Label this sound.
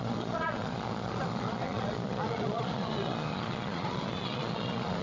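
voices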